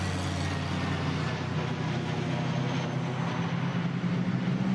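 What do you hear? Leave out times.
Cars pulling away and driving past one after another. The engines rev up and down, their pitch rising and falling several times.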